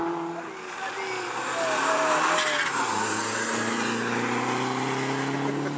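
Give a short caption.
Rally car engines at full throttle, the pitch climbing and stepping down at each gear change.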